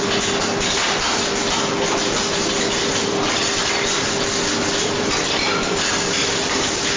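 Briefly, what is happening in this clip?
PVC label production line running.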